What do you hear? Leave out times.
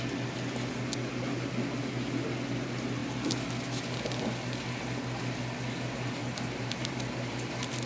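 Stock-tank filter pump humming steadily, with water trickling and splashing into the tank.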